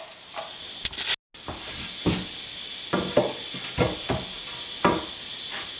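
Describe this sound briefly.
Caulking gun clicking as its trigger is pumped to squeeze beads of construction adhesive onto the back of a tile, over a steady hiss.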